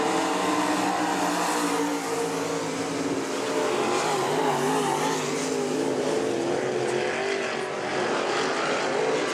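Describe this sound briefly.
A field of dirt-track modified race cars running together, several V8 engines at once, their pitches wavering up and down as the cars accelerate and lift through the turns.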